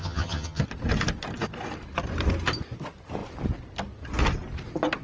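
Keys jangling and clicking in a doorknob lock as a door is unlocked and opened, with a quick run of clicks and knocks.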